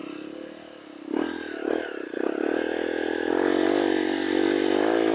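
Trail motorcycle engine: a few short throttle blips, then running steadily and growing louder, its pitch rising near the end.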